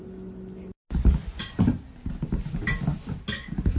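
A faint steady hum, then after a brief cut a series of irregular knocks, thuds and light clinks, like small hard objects being handled.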